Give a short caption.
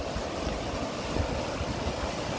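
Mountain stream rushing in white water through channels worn into granite bedrock: a steady, even rush of water.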